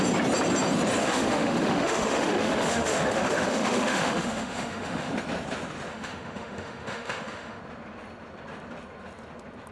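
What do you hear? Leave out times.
EMD GP38-2 and GP40-2 diesel locomotives passing at close range.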